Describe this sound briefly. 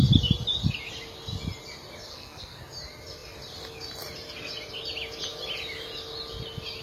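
Birds singing and chirping against a steady outdoor background, with a few low rumbles.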